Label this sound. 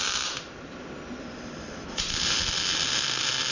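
welder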